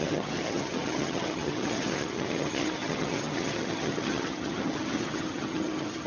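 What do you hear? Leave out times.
Boat engine running steadily, a constant hum at one unchanging pitch, with wind noise on the microphone.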